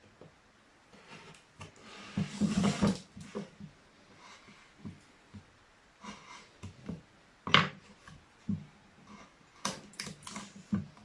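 A carved wooden relief panel being handled on a table: a brief scraping rustle of wood on wood about two seconds in, then scattered light taps and clicks of hands and chisels on the carving.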